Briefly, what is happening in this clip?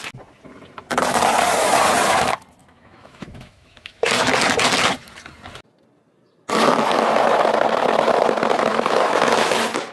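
Food being crushed under a slowly rolling car tyre: green grapes squashing and a heap of small brown balls cracking.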